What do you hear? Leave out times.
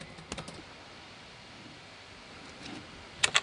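Keys on a Blackmagic DaVinci Resolve Speed Editor being pressed.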